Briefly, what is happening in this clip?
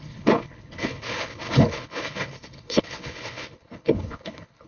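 Kitchen handling sounds: an uneven series of sharp knocks and clinks as bowls, a pot and other kitchenware are picked up and set down on the counter.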